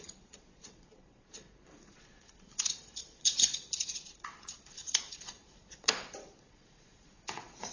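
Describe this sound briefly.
Small, scattered clicks and taps of metal tweezers and phone parts as a smartphone is taken apart on a repair mat. The parts include its internal connectors and the mainboard, which is lifted out.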